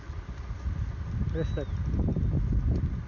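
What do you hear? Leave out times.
Low wind rumble on the microphone, with faint voices.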